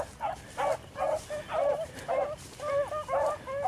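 A pack of beagles baying: quick, repeated short bawls from several hounds overlapping, a few calls a second. The hounds are giving tongue as they run a rabbit's track.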